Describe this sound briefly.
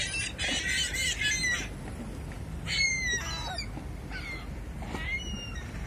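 A flock of seagulls calling overhead.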